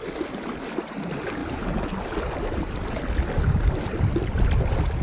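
Shallow river current rushing and splashing around a rainbow trout held in the water by a gloved hand. A low rumble builds from about one and a half seconds in.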